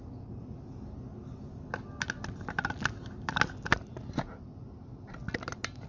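Two clusters of sharp, crackling clicks: the first starts about two seconds in and lasts a couple of seconds, the second comes near the end.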